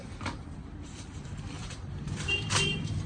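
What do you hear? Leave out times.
Hands handling paper packaging at a counter: rustling with scattered clicks and knocks.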